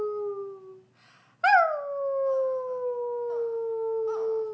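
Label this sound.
dog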